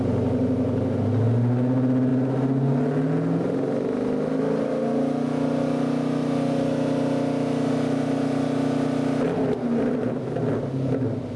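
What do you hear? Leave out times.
Exhaust of a 2006 Dodge Charger R/T's 5.7-litre Hemi V8 through an aftermarket GIMMIC dual stainless-steel sport muffler. It idles, gives several quick throttle blips.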